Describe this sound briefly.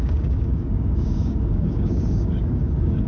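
Cabin noise of a Boeing 737 MAX 8 with CFM LEAP-1B engines landing, heard from a window seat: a steady loud rumble of airflow and engines on short final.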